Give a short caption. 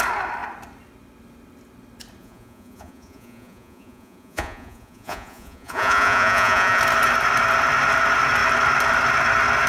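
Electric lever-arm citrus juicer's motor spinning its reamer under a pressed citrus half.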